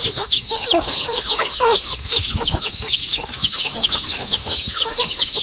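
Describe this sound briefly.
A flock of chickens feeding: many chicks peeping constantly in short high calls, with hens clucking lower in between.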